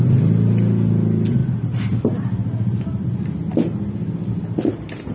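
A vehicle engine running with a steady low hum that fades over the last few seconds, with three short sharp clicks in the second half.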